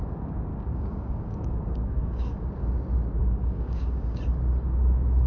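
A steady low rumble that grows slightly louder, with a few brief scratchy clicks.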